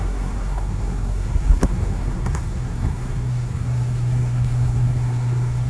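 A few sharp computer keyboard and mouse clicks over a steady low hum.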